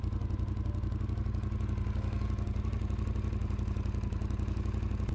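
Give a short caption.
Snowmobile engine running steadily close by, with a fast, even pulse and an unchanging pitch.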